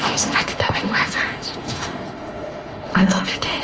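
Hushed, whispered film dialogue between young women, with a louder word about three seconds in.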